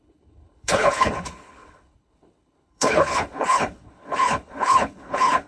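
Caterpillar 206B wheeled excavator's diesel engine being turned over by its starter: a short burst about a second in, then from about three seconds in slow, uneven cranking in about five heavy pulses, without the engine firing. The cranking is slow because the batteries lack the power to start it.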